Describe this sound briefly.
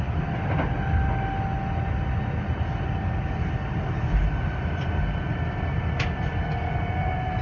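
Running noise inside a Kintetsu Ise-Shima Liner (23000 series) limited-express car on the move: a steady low rumble from the wheels and track, with a few scattered clicks.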